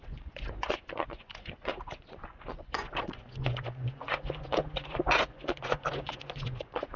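Close-miked biting and crunchy chewing of bitter gourd: a quick, dense run of crisp crunches, several a second. A low steady hum sounds for a few seconds in the middle.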